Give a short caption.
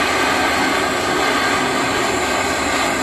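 Handheld butane canister torch burning steadily against a steel motorcycle frame, heating the tube.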